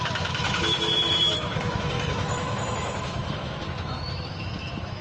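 Loud, steady outdoor background noise with a low rumble and a thin, constant high tone. A few brief higher tones come about a second in.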